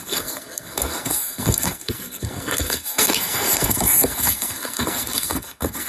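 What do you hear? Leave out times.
Cardboard parcel being opened by hand: cardboard inserts and box flaps handled and set down, with crumpled brown packing paper rustling and irregular knocks and scrapes.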